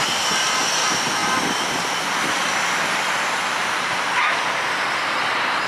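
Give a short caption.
Small quadcopter's coreless motors giving a faint, wavering high whine over a steady outdoor hiss.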